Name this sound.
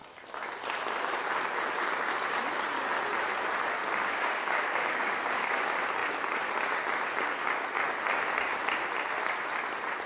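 applause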